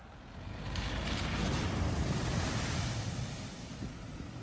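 A car driving through a flooded ford, its tyres sending up a loud wash of water that starts suddenly about a second in and fades away over the next two to three seconds, over the steady rush of floodwater.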